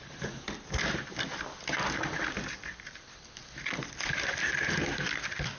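Hands working a taped Chevy Volt battery wiring harness with a utility knife: scattered clicks and crackles from its plastic connectors and tape, with a longer scraping stretch from about four seconds in.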